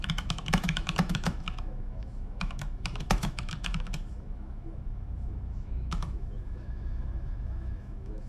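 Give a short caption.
Typing on a computer keyboard: bursts of rapid keystrokes, with pauses and single key presses between them, over a low steady hum.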